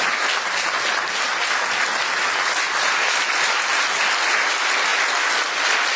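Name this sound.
audience applause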